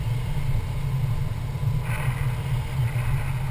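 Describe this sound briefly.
Mercedes-Benz C250 Coupe driving: a steady low engine and road rumble.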